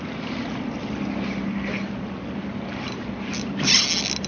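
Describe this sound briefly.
Wind and choppy water around a canoe while a fish is played on a bent rod.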